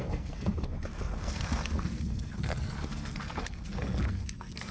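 Water splashing and sloshing at the side of a kayak as a hooked speckled trout is brought alongside, over a steady rumble of wind on the microphone, with scattered sharp knocks and clicks.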